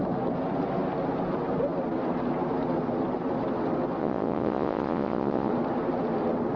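Large crowd applauding and cheering steadily.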